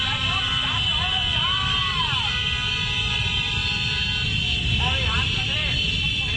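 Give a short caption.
Street protest convoy of many motorcycles: a low rumble of motorcycle engines under a continuous shrill, high-pitched din and shouting voices.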